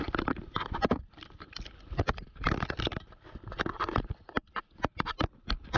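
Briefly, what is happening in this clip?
Water splashing and churning around an action camera.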